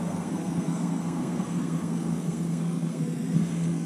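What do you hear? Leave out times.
Bass boat's bow-mounted electric trolling motor running with a steady hum.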